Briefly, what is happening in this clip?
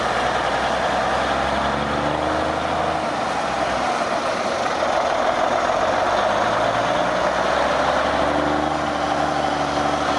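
1951 Autocar DC103 semi tractor's diesel engine driving off under power. The engine note climbs and falls back several times as it pulls through the gears.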